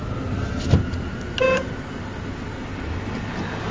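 Car cabin noise from the engine and road, with a sharp click about a second in and a short beep a moment later.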